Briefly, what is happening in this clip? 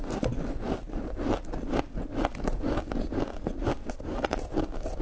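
Close-miked chewing of freezer frost: a quick, continuous run of crisp crunches and crackles from the soft frost ice packed in the mouth.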